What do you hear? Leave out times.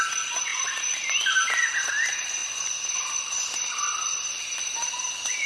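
Nature ambience: a steady, high insect trill with short whistled bird notes scattered through it, some rising and some falling.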